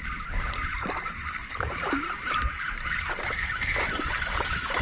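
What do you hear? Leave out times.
Spinning reel being cranked steadily, a continuous whirring as a hooked goldeye is reeled in to the bank.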